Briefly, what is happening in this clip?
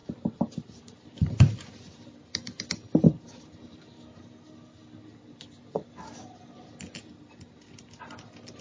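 Hands handling a Yamaha Grizzly 660 carburetor and threading its brass fuel bowl drain screw into the bowl by hand: small metal clicks, ticks and scrapes.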